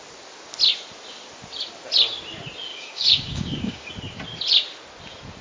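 Small birds chirping: short high chirps roughly every second, with softer twittering between them and a brief low rustle about three seconds in.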